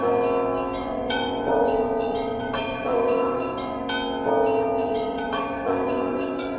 St.Volodymyrs Cathedral, Tarasa Shevchenko Blvd, Kyiv, Ukraine - Easter Sunday Bells
zoom recording of bells as Orthodox families line for blessing outside St.Volodomyr's on Easter Sunday
8 April 2018